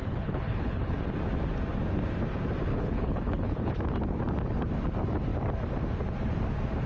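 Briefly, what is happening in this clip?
Steady wind noise buffeting the microphone of an onboard camera on a road bike riding at speed.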